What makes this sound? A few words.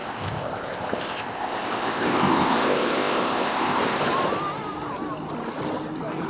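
waves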